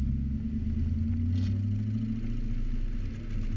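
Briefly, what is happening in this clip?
Audi RS4 exhaust, heard from right beside the tailpipe, with the pre-cats and resonator deleted, as the car drives.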